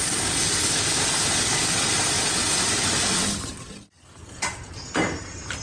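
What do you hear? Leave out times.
Tap water pouring and splashing onto a raw chicken as it is rinsed by hand on a tiled floor. The water stops abruptly.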